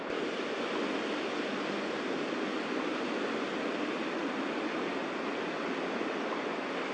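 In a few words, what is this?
ambient noise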